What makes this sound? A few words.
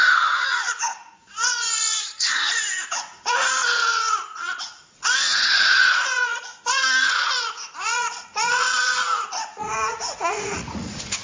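baby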